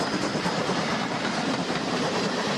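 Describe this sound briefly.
Steam locomotive working hard as it passes hauling a train of coaches.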